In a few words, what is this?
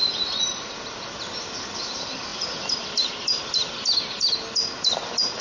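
songbird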